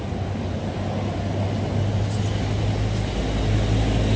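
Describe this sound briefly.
A motor vehicle's engine hum, growing steadily louder as it approaches.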